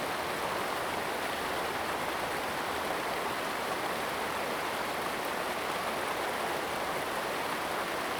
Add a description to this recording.
Stream sound, Aircraft flying through, Traffic Sound, Zoom H2n MS+XY + H6 XY